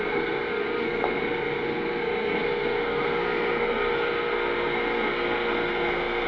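Electric motor running steadily with an even hum made of several constant tones, with a faint click about half a second in.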